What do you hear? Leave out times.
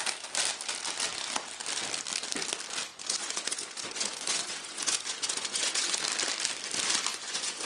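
Shiny foil wrapping paper crinkling and tearing steadily as a small child rips open a present by hand.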